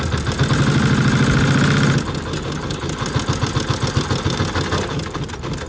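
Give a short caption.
A JUKI LU-2860-7 industrial double-needle walking-foot lockstitch machine sewing through heavy layered denim in bursts of rapid stitching.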